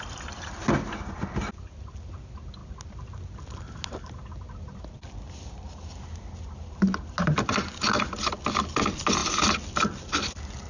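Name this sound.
pouring liquid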